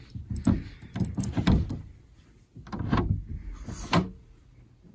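Brass doorknob being turned and rattled, its latch clicking several times, with a sharp click about three and a half seconds in.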